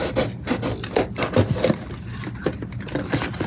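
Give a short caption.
Scissors cutting open a cardboard box: a run of snips and scrapes of the blades working through the cardboard, with a few sharper snaps.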